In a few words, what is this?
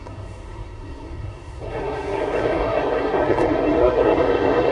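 train horn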